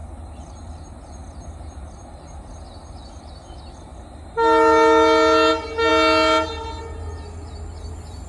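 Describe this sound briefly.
Locomotive horn of an approaching passenger express, a chord of several steady tones.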